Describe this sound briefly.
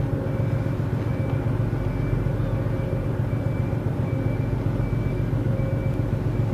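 Natchan World, a 112 m Incat wave-piercer catamaran ferry, running its diesel engines while manoeuvring at low speed. The engines make a steady low drone, with a thin steady whine above it.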